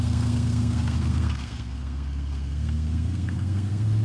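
Morgan Plus 8's Hesketh race-tuned V8 engine pulling away under throttle. The note drops briefly just under two seconds in, then climbs again toward the end.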